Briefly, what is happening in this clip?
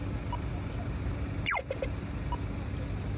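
Pedestrian crossing push button's audible signal.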